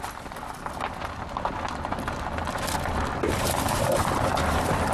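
Irregular footsteps and knocks on a gravel and dirt drive, scattered clicks over a low background hiss.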